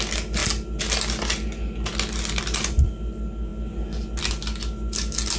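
Parchment paper crackling and rustling in a run of short, irregular crackles as it is pressed flat and folded back from the sides of a freshly baked loaf cake.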